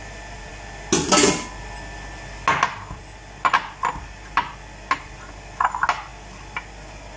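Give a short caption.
A ceramic bowl clinking and knocking as dough is mixed in it by hand.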